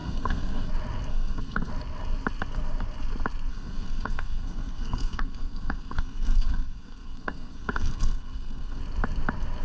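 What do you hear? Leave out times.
Bicycle riding on a paved trail: a steady low rumble of wind rushing over the microphone, with frequent irregular clicks and rattles from the bike over the pavement.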